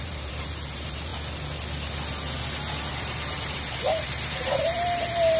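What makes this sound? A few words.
rooster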